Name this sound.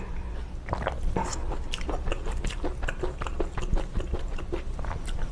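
eating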